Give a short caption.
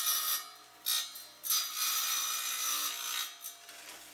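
Chicago Electric bench tile saw running steadily.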